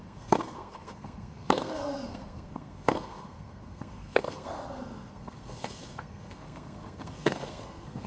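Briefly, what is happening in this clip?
Tennis rally on a grass court.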